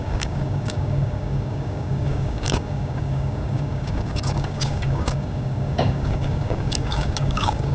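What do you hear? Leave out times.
Loud open-mouthed chewing and crunching of food, amplified through a handheld megaphone held to the mouth.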